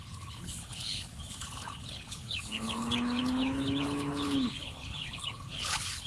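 A cow mooing once: a single long call of about two seconds, sliding down in pitch as it ends.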